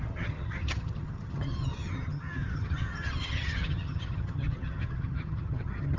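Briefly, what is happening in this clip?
Park birds calling: ducks quacking and geese honking among small birds chirping.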